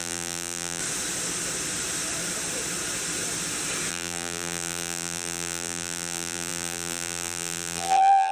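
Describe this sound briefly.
Steam locomotive standing at a platform with a steady hiss of steam.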